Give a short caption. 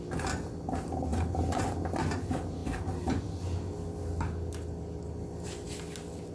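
Hand tossing diced potato cubes on a plastic cutting board.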